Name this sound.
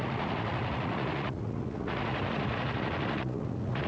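machine gun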